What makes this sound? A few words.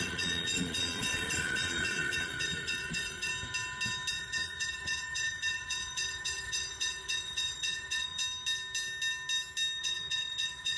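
level crossing bell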